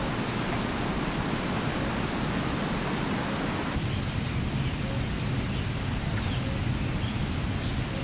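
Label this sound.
ambience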